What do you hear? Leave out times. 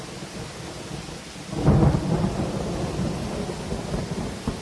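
Thunder.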